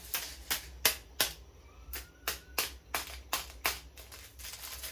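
Long acrylic fingernails tapping and clicking against each other: an irregular run of sharp clicks, about two to three a second.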